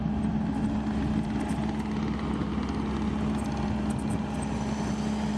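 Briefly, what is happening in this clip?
Kubota four-cylinder turbo diesel engine of a 2015 Kubota SVL75-2 tracked skid steer running at a steady speed, with a constant low hum.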